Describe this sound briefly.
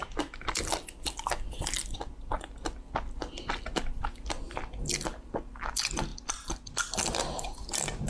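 Close-up biting and chewing of ice cream bars with a hard coloured chocolate shell: a dense run of crisp cracks and crunches as the shell breaks, mixed with wetter chewing.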